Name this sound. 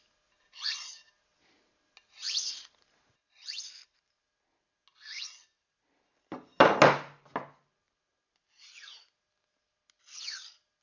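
knife sharpening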